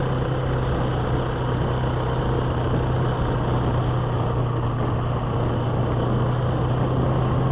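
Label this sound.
quad engine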